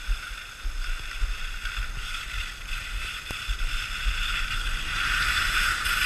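Steady hiss of sliding downhill on groomed snow, growing louder near the end, with wind buffeting the body-worn action camera's microphone in irregular low rumbles.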